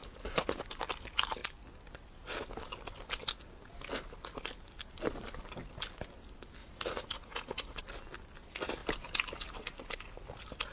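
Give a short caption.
Close-miked eating: a person chewing and biting spicy sauce-soaked perilla leaves, with many irregular sharp crunches and wet mouth clicks.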